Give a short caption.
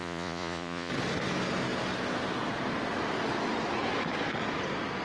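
Road traffic noise: a steady rush of cars passing on a road.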